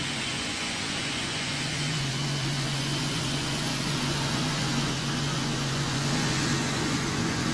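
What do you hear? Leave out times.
Pet food extrusion line machinery running: a steady low motor hum over a continuous mechanical rush.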